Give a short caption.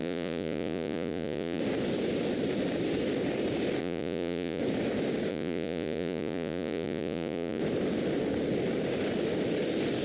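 Steady wind rush and tyre road noise from a car driving on an expressway, loud and unbroken.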